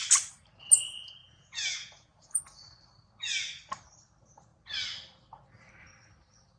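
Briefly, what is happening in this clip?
Baby long-tailed macaque crying.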